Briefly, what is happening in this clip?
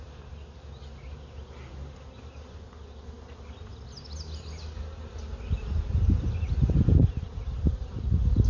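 Honeybees buzzing around an open hive as a frame is held up for inspection, a steady low hum.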